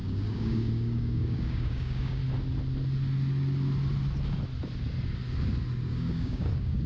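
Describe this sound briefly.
Motorboat engine running at speed while towing.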